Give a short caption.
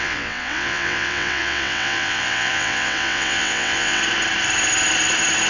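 Xenon CDD 505 cordless drill boring a 5 mm bit through an iron plate about 1 mm thick.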